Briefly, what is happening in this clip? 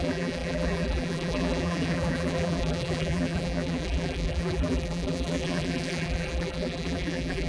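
Freight train cars rolling past close by: a steady low rumble of steel wheels on rail with clickety-clack over the rail joints.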